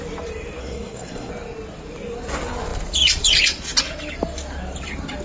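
Flock of budgerigars chirping, with a burst of loud, sharp chirps about three seconds in.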